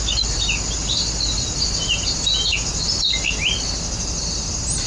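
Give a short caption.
A steady high-pitched insect drone of summer woodland.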